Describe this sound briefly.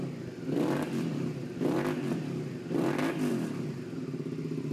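1999 Suzuki SV650 V-twin engine through a Two Brothers aftermarket exhaust, idling and revved with quick throttle blips, the revs rising and falling back each time. A few spaced blips come first.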